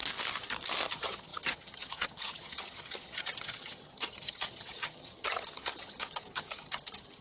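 Steel ice chisel chopping into lake ice, with rapid, irregular sharp strikes and chunks of ice clinking. The hole is being chipped clear to get at a triggered tip-up frozen into the ice.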